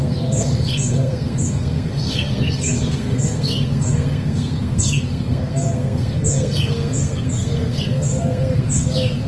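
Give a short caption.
Small birds chirping, many short high calls in quick succession, over a steady low rumble.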